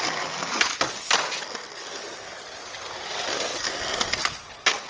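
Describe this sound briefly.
Skateboard wheels rolling on smooth pavement, with a dozen or so sharp clacks of the board popping and landing.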